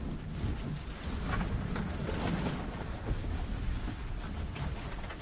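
Wind buffeting the microphone on an open boat at sea, a steady low rumble, with the sea washing around the hull. A few short knocks sound in the first half.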